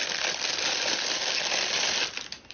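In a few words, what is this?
packaging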